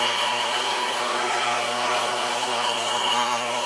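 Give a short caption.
Shop Fox molder running steadily with a loud, unchanging whine of many tones as its cutterhead mills a profile into a circular wood blank that is turned slowly under it.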